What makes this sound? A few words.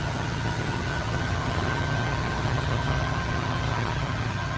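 diesel locomotive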